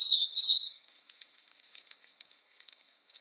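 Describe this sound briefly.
Birds singing.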